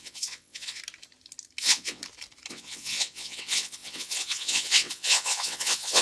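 Foil Pokémon XY Evolutions booster pack wrapper crinkling and tearing as it is opened by hand, with a dense run of crackles.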